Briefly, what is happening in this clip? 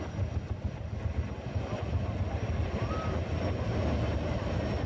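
Kirovets K-700A tractor's V8 diesel engine running steadily as the tractor drives past, a continuous low rumble.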